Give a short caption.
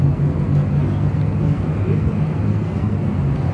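Steady low rumble of distant city traffic, with no distinct events.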